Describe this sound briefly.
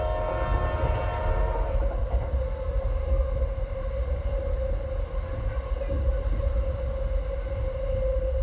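Battery-powered toy train running on plastic track: a steady motor whine over a low rumble.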